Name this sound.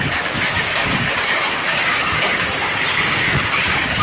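hailstorm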